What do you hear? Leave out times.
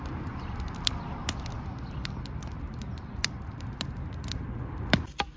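Wood fire burning in the firebox of a clay stove: a steady rushing hiss with sharp crackles and pops.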